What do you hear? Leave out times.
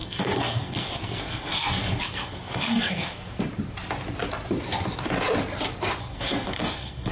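Cardboard monitor box being cut open with scissors and its flaps pulled open.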